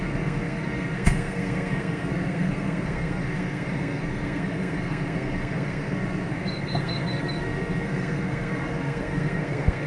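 JVC JK-MB047 air fryer grill running with a steady whir from its convection fan during the final seconds of its cooking program. There is a single click about a second in, and a faint quick run of about five high pips around seven seconds in.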